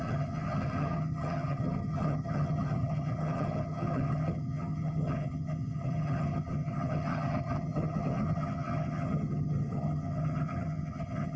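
Yamaha RX135 two-stroke single-cylinder engine running steadily while cruising, with wind buffeting the microphone.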